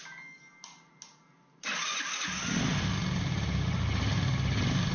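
Single-cylinder motorcycle engine started on its electric starter: the starter kicks in suddenly about two seconds in, the engine catches within about half a second and then runs loudly and steadily. It is the hard starting sound that the owner traces to a slipping starter Bendix (starter drive).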